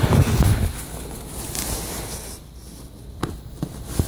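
Soft handling noise of hands working at the gown's fabric and hooks: a few dull knocks and rustles in the first second, then a faint hush with a couple of small clicks near the end.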